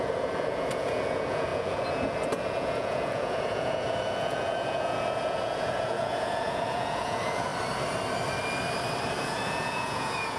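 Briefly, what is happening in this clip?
Boeing 707's Pratt & Whitney JT3D-7D turbofan engines running, heard from the cockpit: a steady jet rush.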